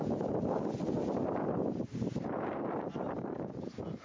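Wind rushing over the microphone on a moving motor yacht: a rough, steady noise with a brief drop about two seconds in.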